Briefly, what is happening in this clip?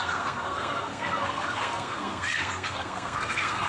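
A large flock of laying hens clucking all together in a dense, overlapping chatter.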